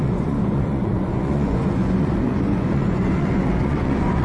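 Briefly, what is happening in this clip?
Inside a rubber-tyred Montreal Metro AZUR train car, the steady running noise of the train pulling along a station platform and gathering speed.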